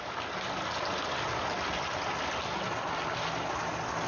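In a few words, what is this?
running water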